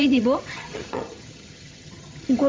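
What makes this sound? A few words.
frying food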